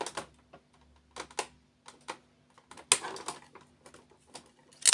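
Hand screwdriver working at the screws on a laser printer's fuser assembly: a run of irregular light clicks and scrapes of the tool on metal and plastic, turning into a louder clatter near the end.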